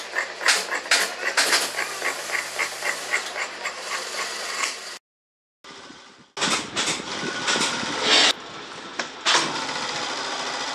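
Large shears snipping through upholstery material, with a quick run of clicking snips. After a brief break, sheets of leatherette rustle and an industrial sewing machine runs steadily.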